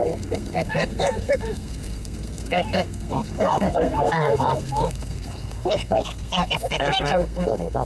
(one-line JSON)
{"title": "Ottignies-Louvain-la-Neuve, Belgique - Starved geese", "date": "2018-08-03 21:15:00", "description": "Because of heat wave, geese are famished. Birds are herbivorous, the grass is completely yellow and burned. A lady is giving grass pellets. It makes birds becoming completely crazy. I specify that a bird is taking a dump on a microphone on 2:50 mn !", "latitude": "50.67", "longitude": "4.61", "altitude": "101", "timezone": "GMT+1"}